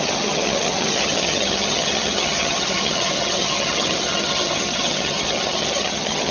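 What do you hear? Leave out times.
Sawmill engine running steadily at an even speed.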